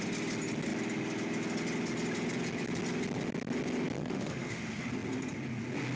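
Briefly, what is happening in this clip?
Sandrail dune buggy's engine running hard at speed, its pitch shifting with the throttle, under a steady rush of wind and tyre noise.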